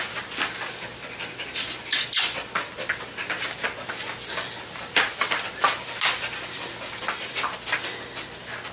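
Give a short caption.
A dog moving about and sniffing.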